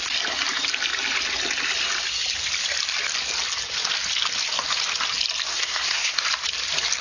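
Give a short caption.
Water pouring and splashing over pieces of snakehead (shol) fish in a steel colander as they are rinsed by hand.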